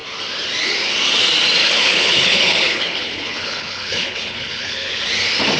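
Radio-controlled monster trucks' electric motors whining as the trucks race off the start, the pitch rising as they accelerate, easing, then rising again. A few sharp knocks near the end.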